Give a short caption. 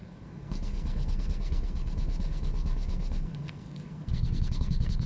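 Wooden edge slicker rubbed rapidly back and forth along the edge of a piece of black leather, burnishing the edge.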